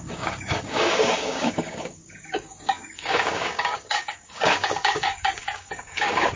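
Irregular clicks, knocks and scraping from hand work under the lorry: metal parts and tools being handled as the oil filter is readied for fitting.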